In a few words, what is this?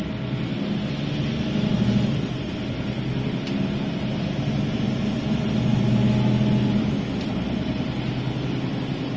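bus engine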